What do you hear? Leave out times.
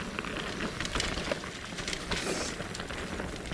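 Mountain bike riding fast down a dirt singletrack: continuous tyre noise on the dirt with the rattle and many small knocks of the bike over roots and ruts, picked up close by a bike-mounted action camera.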